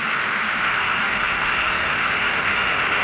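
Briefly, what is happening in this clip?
DJI F550 hexacopter's six electric motors and propellers running in flight, heard close up as a loud, steady whirring hiss, with the motors' pitch drifting up and down at times as their speed changes.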